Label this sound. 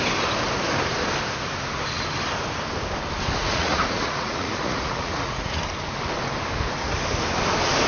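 ocean waves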